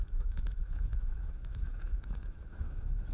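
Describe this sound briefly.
A fatbike rolling fast down a snowy trail: a constant low rumble of wind on the camera's microphone and of the fat tyres and frame over the snow, with scattered clicks and knocks from bumps.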